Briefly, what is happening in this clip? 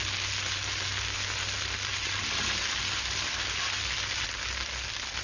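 Adai batter frying in oil on a hot nonstick dosa tawa: a quiet sizzle with a few light spatula taps.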